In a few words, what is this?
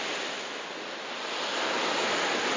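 sea waves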